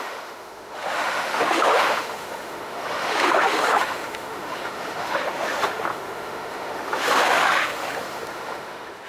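Small lake waves lapping and sloshing at the water's surface, close to the microphone, in three soft swells about one and a half, three and a half and seven and a half seconds in.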